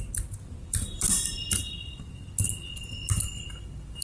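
Computer keyboard being typed on: a handful of separate, irregular keystrokes as a short terminal command is entered.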